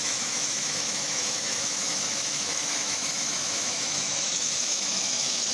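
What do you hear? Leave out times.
Stainless-steel soybean washing machine running: a steady motor drone with rushing water as the beans are washed and flushed through its spout into the tank.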